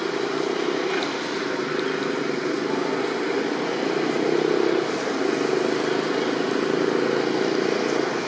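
Steady low rumble of distant traffic, even throughout, with no distinct calls or knocks over it.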